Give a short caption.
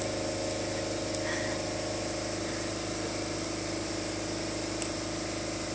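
Young kitten chewing popcorn: a few short, sharp crunches scattered over a steady mechanical hum.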